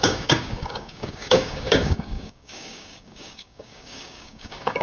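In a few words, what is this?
hand tools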